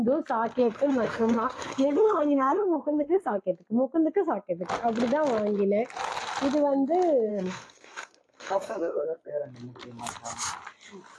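A woman talking, with plastic bags and packaging crinkling and rustling as items are lifted out of a shopping bag; the talk and rustling ease off for a few seconds near the end.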